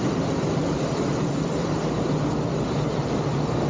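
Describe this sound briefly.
Steady rushing water noise around a circular rapid river raft as it floats down the channel, with a low hum underneath.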